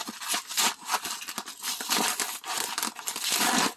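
A paper mailer bag being torn open by hand, its stiff paper crinkling and rustling in quick, irregular crackles.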